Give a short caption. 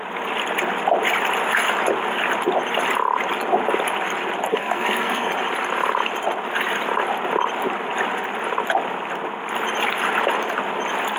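Water lapping and gurgling against the hull of a small fishing boat on the sea, a steady wash broken by short irregular slaps and gurgles.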